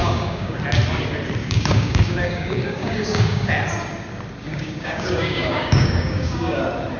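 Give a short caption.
Volleyballs being hit and bouncing on a hardwood gym floor in a large gym: a run of sharp slaps and thuds.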